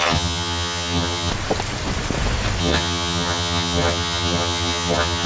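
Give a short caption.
Rain falling.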